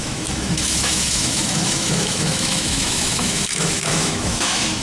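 Utility knife blade slicing through a rubber radiator hose, a steady scratchy cutting sound. Several sharp clicks and knocks of handling, the loudest about four and a half seconds in.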